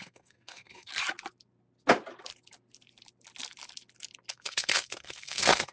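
Foil wrapper of a baseball card pack being torn open and crinkled, in several irregular crackling bursts, the loudest just before the end.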